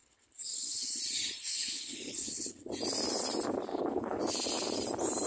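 Common myna nestlings begging for food: repeated bursts of raspy, hissing calls that start about half a second in. A louder, lower scratchy noise joins about two and a half seconds in.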